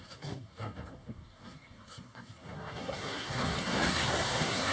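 A few light knocks and bumps, then from about three seconds in the pedal-driven paddle wheel starts churning water: a steady splashing wash that rises and holds.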